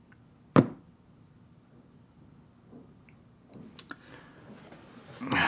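A smartphone knocks once, sharply, on a wooden tabletop about a second in, followed by a couple of faint clicks. Near the end comes a louder, breathy rustling noise.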